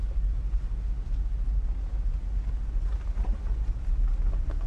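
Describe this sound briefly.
Car driving slowly over a gravel road: a steady low rumble of tyres and engine, with faint crackling of gravel under the tyres.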